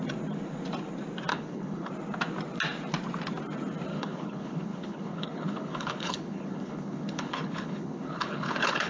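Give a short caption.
Screwdriver work and plastic parts clicking and knocking as an LCD projector is taken apart.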